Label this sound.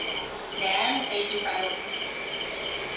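cricket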